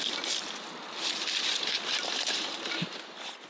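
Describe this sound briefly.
Brush and bramble branches rustling, crackling and scraping as people push through a thicket.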